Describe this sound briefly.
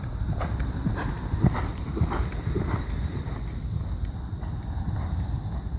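Horse's hooves striking a sand arena as it moves past at a canter.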